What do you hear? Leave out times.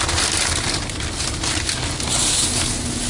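Newspaper and plastic bags rustling and crinkling as they are folded and crumpled by hand to wrap a parcel, in continual irregular rustles.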